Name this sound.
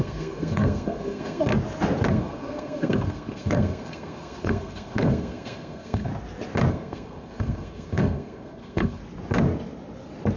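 clicks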